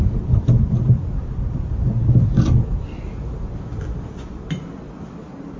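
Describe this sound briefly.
Low knocks and light clicks as a car's windscreen wiper arm is handled and pressed onto its spindle, over a low rumble with several low thumps.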